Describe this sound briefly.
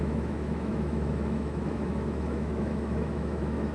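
A 2007 Bard 3-ton wall-mounted heat pump running steadily in heat mode: a low compressor hum under the even rush of its fan.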